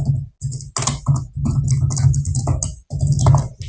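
Computer keyboard typing: irregular runs of keystrokes with short pauses between them, over a steady low hum.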